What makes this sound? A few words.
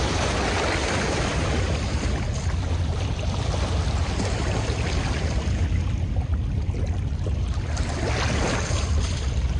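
lake waves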